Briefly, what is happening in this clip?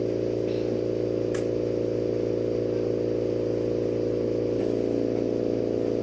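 Steady mechanical hum with several fixed low tones, from motor-driven equipment running at a glass torch bench.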